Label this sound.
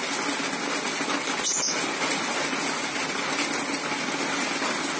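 outdoor ambience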